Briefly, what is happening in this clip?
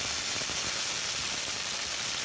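Sardines frying in olive oil in a nonstick pan, a steady sizzle throughout.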